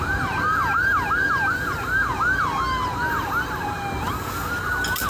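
Police patrol car sirens in fast yelp mode, a rapid up-and-down wail at about three cycles a second, with more than one siren overlapping. One long falling tone crosses them partway through.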